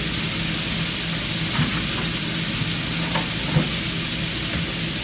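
Canned corn sizzling steadily in a hot pan, with a few faint pops and a low hum underneath.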